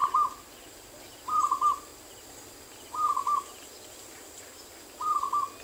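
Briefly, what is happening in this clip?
Outdoor bird calls.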